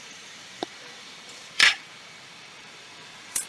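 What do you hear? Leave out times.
Sharp clicks of a precision screwdriver and small tablet parts being handled.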